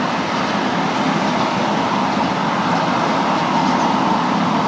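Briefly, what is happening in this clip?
Steady, distant engine noise, slowly growing louder.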